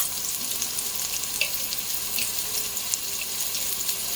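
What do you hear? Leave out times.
Onions, dried red chillies and spices sizzling in oil in an aluminium pan, stirred with a metal spatula that scrapes and clicks against the pan.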